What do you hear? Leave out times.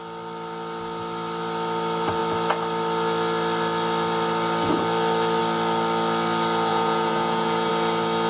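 Air tool on a compressed-air hose working on the water pump bolts of a Prius engine, over a steady mechanical hum, with light clicks of tool on metal.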